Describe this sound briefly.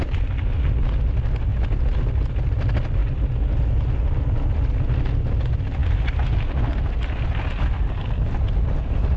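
Mountain bike riding a rough dirt trail, heard through a GoPro action camera: a constant low buffeting of wind on the microphone over tyre noise, with frequent small rattles and knocks from the bike over the ground.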